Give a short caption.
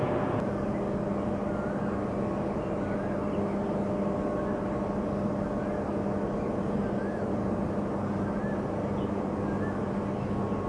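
Stacker-reclaimer conveyor machinery running.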